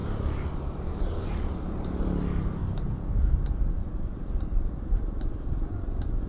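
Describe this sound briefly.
Wind rumbling on the microphone and tyre noise from an Element FRC 38 gravel bike ridden on asphalt.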